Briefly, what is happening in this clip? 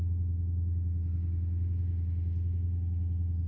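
Cammed, supercharged Hemi V8 of a 2011 Ram 1500 idling steadily, heard from inside the cab as a deep, even drone.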